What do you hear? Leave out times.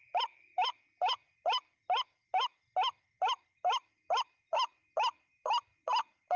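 White-breasted waterhen calling.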